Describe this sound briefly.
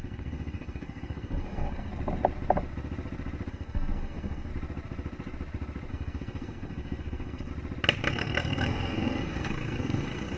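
ATV engine running steadily as the four-wheeler rides a bumpy dirt trail, with scattered knocks and rattles from the ride.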